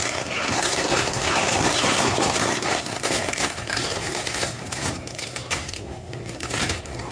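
Plastic film wrapping of instant ramen packets crinkling and crackling as hands handle the multipack and open a single packet, easing off briefly in the middle.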